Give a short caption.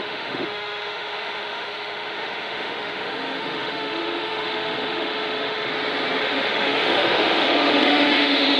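A single-deck bus approaching and driving past close by.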